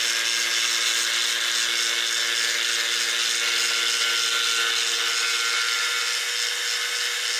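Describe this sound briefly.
Milling machine fly-cutting a metal grinder tool rest with a face mill holding a single carbide insert: a steady spindle hum under a loud, even noise of the cut.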